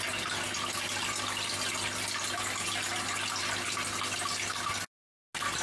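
Marine aquarium's water circulation running: steady trickling and splashing water over a constant low pump hum, with faint drip-like ticks. The sound cuts out for a split second about five seconds in.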